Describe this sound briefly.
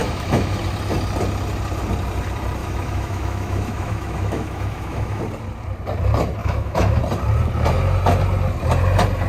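JCB 3DX backhoe loader's diesel engine running with a steady low note.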